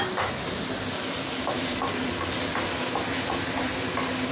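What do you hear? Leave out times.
Ginger slices and minced garlic sizzling in hot oil in a stainless steel wok, stirred with a wooden spatula. A steady sizzle with scattered small ticks and scrapes from the spatula.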